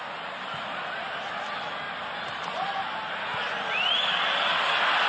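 Stadium crowd noise at a football match, a steady hubbub that grows louder over the last couple of seconds. A short rising whistle comes through about four seconds in.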